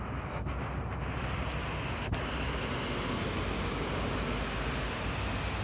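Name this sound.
wind noise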